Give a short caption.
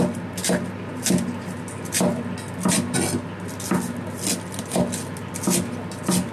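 Cleaver chopping spring onions on a thick round wooden chopping board.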